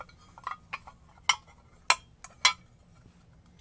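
Short hard clinks and knocks of a galvanized pipe tee and a red plastic part being handled: a sharp click at the start, a few faint taps, then three louder clinks between about one and a half and three seconds in.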